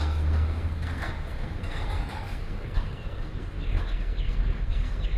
Xinshan St., Xihu Township - In the square of the temple
In the square of the temple, Traffic sound, sound of the birds
Changhua County, Taiwan, 6 April 2017, 12:45